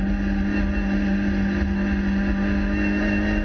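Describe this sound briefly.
Renault Clio 3 Cup race car's four-cylinder engine heard from inside the cabin, running hard under load at a mostly steady high note.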